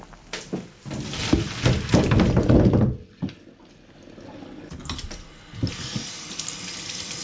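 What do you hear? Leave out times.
Kitchen tap running into a stainless-steel sink while raw chicken carcasses are rinsed by hand for soup stock.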